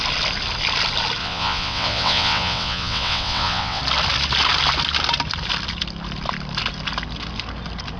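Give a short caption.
Water pouring and splashing from a bucket onto a mesh cloth as a catch of small mojarras is tipped out.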